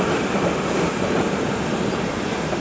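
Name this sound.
train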